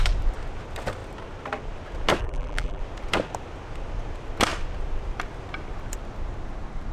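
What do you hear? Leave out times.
Dry sticks being snapped by hand for firewood.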